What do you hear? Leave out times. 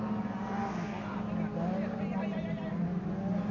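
Several autocross cars racing on a dirt track, engines revving up and falling back as the drivers throttle and lift through the corners.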